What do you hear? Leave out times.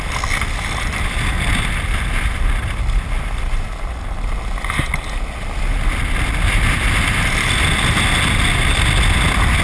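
Land yacht sailing fast over hard dry lake bed: a steady rush of wind buffeting the microphone over the low rumble of the wheels rolling on the cracked playa surface.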